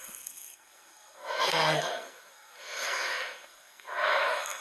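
A man breathing, three breaths about a second apart, the first with a short voiced huff in it.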